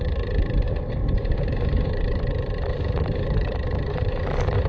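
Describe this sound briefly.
Bicycle riding along a paved trail.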